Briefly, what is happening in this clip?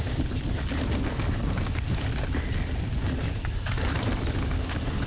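Mountain bike riding fast down a dirt singletrack: constant wind buffeting on the camera microphone over the rumble of knobby tyres on dirt and rock, with frequent rattles and knocks from the bike over the rough trail.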